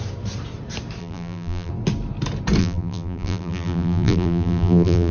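Elevator car sounds: a steady low rumble with scattered clicks and knocks, and a louder knock about four and a half seconds in.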